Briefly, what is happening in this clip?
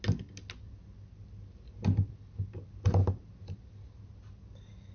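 A four-port USB wall charger being plugged into a wall socket, its plastic body and prongs clicking and knocking against the socket face.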